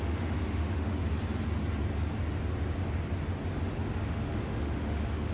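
Steady low drone of a diesel train idling at a station platform, with an even rushing noise over it and no change in level.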